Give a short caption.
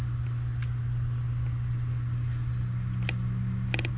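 A steady low hum.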